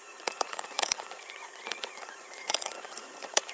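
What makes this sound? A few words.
heat gun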